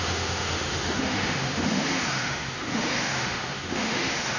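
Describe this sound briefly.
Honda VTX1800's big V-twin engine idling steadily.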